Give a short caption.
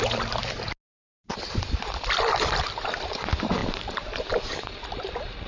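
Water sloshing and splashing irregularly around golden retrievers wading through a shallow river.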